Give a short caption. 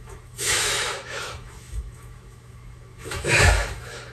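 A man breathing hard through a set of push-ups.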